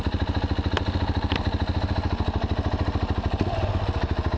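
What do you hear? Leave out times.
KTM 690 Duke's single-cylinder engine idling steadily through an Akrapovic slip-on exhaust with the catalytic converter bypassed, a loud, even stream of firing pulses.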